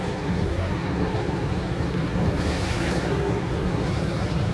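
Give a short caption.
Steady low hum and rumble of a large moored ship's machinery, with soft swells of wind on the microphone and water lapping.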